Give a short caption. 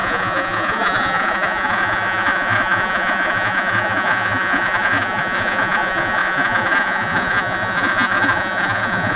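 Handheld gas torch burning with a steady hiss, its flame played on a freshly thrown clay vase to firm up the wet clay.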